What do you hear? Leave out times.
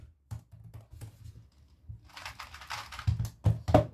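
A plastic 2x2 speed cube being turned fast by hand.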